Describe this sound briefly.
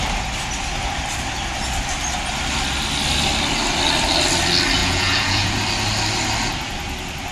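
Outdoor street ambience: a vehicle engine running steadily, with people's voices in the background.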